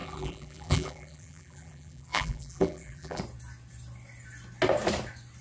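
A few light plastic clicks and knocks as the blender jar's lid is handled and its small cap lifted off and set on the counter. The sharpest knock comes a little past two seconds in and another cluster comes near the end, over a faint steady low hum.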